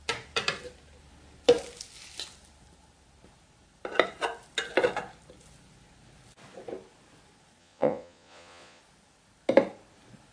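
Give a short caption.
Scattered clinks and knocks of glass bowls against a plastic blender jug as ingredients are tipped in.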